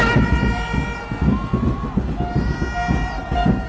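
A crowd of football fans blowing plastic stadium horns: several long, steady horn notes overlap while short toots repeat on top. Crowd noise and rhythmic low thumps run underneath.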